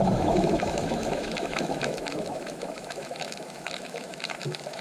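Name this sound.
water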